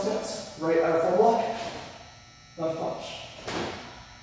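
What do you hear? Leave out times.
A man's voice in short spoken bursts, calling out moves, with a few brief sharp noises from strikes and steps in between.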